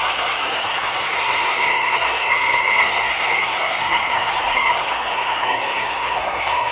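HO scale model freight train with a Southern Pacific SD40T-2 locomotive running past at speed: a steady whir of wheels on the rails and the motor, with a thin steady whine.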